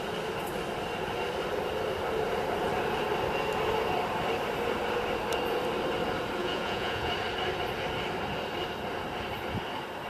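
ChME3 shunting diesel locomotive running light round a curve: its six-cylinder ČKD diesel engine runs steadily under the rumble of wheels on rail, with a thin high squeal of wheel flanges on the curve. The sound eases slightly near the end as it draws away.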